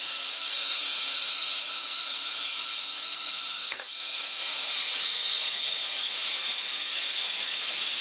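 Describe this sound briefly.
Small brushed DC motor driving a fan load, running with a steady high whine and air noise.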